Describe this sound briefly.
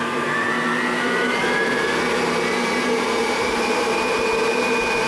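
Waring electric stand mixers whipping egg yolks for mayonnaise.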